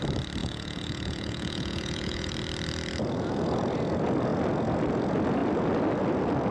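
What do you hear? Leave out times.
Motor-vehicle engine running with a steady hum.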